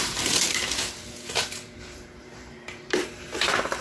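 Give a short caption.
Loam potting soil being scooped and poured into a plastic pot around a cutting: irregular crunching and rustling of soil with sharp clicks and knocks of the plastic scoop and pot.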